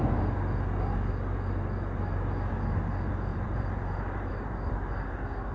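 Steady road and engine noise inside a moving car's cabin, a low hum with tyre noise. A faint high pulse repeats about three times a second over it.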